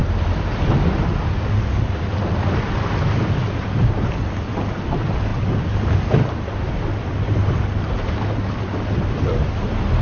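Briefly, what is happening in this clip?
Wind buffeting the microphone and waves washing against a small fishing boat, with the boat's engine running steadily underneath as a low hum.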